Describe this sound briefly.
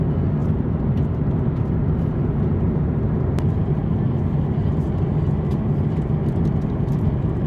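Steady, deep rumble and rush of jet-airliner cabin noise inside an Airbus A350-900, from its Rolls-Royce Trent XWB engines and the airflow.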